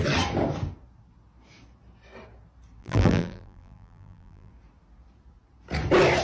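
Large dog barking: three loud, deep barks about three seconds apart while play-bowing at a cat.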